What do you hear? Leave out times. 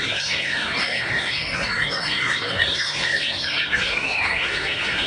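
Several white-rumped shamas (murai batu) singing over each other, a dense unbroken stream of quick whistles, chirps and trills.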